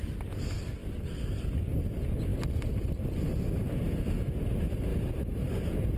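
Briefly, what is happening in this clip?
Mountain bike descending a rocky dirt singletrack: wind buffeting the camera's microphone over tyres rolling on dirt and rock, with the bike knocking and rattling over bumps.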